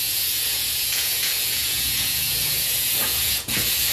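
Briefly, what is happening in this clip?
Aerosol spray can of Alumiblast aluminium-look paint hissing steadily in long passes, with brief breaks between them.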